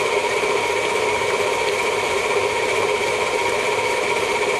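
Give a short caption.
KitchenAid tilt-head stand mixer running at a steady speed, its flat beater working added egg into thick pâte à choux dough in a stainless steel bowl: a constant motor whine.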